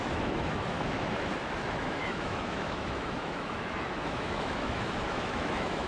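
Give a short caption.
Steady wash of open sea with wind noise on the microphone, even throughout with no distinct events.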